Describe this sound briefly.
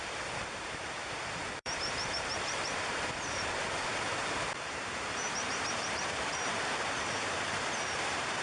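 Brown dippers calling over a flowing stream.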